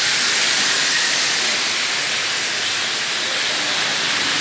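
Steady, loud hiss of running factory machinery, with no rhythm or knocks.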